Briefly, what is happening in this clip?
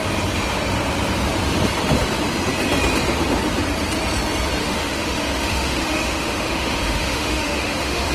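Freight train of enclosed autorack cars rolling past, a steady rumble of wheels on the rails with faint, brief wheel squeals now and then.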